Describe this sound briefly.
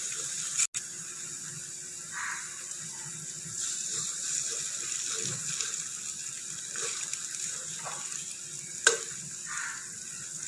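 Beaten eggs sizzling in hot oil in an aluminium kadai as they are poured in and spread with a steel spatula: a steady frying hiss with a few light spatula scrapes.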